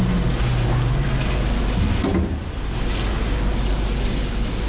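Gelato vending machine's robotic suction arm whirring and humming as it moves its vacuum hose over the freezer toward the cups, with one sharp knock a little over two seconds in.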